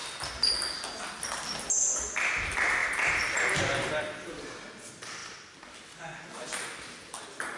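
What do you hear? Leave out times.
Table tennis ball bouncing on the table and being struck by bats: a scattered series of short, sharp clicks, several with a brief high ping.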